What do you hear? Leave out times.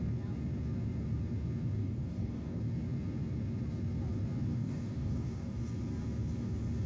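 Jet airliner engines running at climb power after take-off, heard from inside the passenger cabin as a steady, deep roar.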